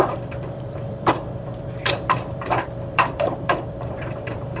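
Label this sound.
spoon in saucepan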